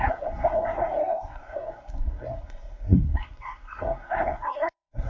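A pack of rabbit-hunting dogs giving tongue on a running rabbit, many overlapping wavering, yelping cries. The sound drops out briefly near the end.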